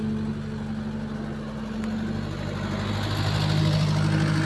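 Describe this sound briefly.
Caterpillar E70B hydraulic excavator's diesel engine running steadily while it digs.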